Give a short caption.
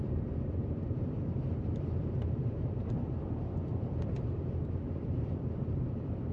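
Steady low rumble of a car cruising at motorway speed, heard from inside the cabin: tyre and road noise with engine and wind.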